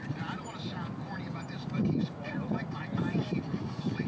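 Indistinct voices talking, louder about halfway through, over a steady outdoor background hum.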